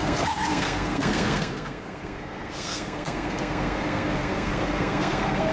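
A door is pushed open and swings shut, with several knocks and a bang about a second in, followed by a steady low hum.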